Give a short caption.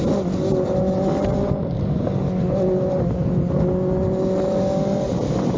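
Benelli 600i's inline-four engine running steadily at a fairly high engine speed.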